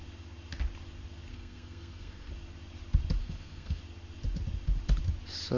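Typing on a computer keyboard: irregular key clicks, sparse at first and coming quicker from about two and a half seconds in, with a sharper click at the very start.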